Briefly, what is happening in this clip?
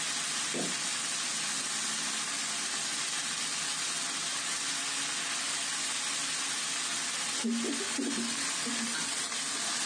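Water spinach sizzling steadily as it fries in an aluminium wok.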